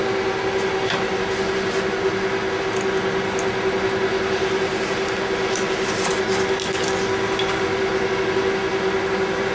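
Steady, even electrical hum from room equipment. Over it, a few faint, short scratches and ticks, mostly bunched five and a half to six and a half seconds in, from a blade trimming plastic shrink film along a metal ruler.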